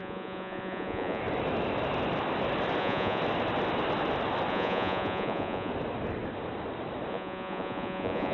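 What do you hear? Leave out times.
Rushing airflow buffeting the microphone of a camera mounted on a radio-controlled glider in flight.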